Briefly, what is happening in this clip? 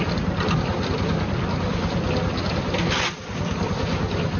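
A drum concrete mixer running steadily, its motor pulsing evenly as the drum churns a batch.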